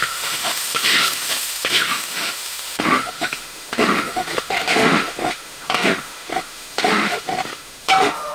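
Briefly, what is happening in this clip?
Curry paste and shallots sizzling as they fry in hot oil in a large steel wok.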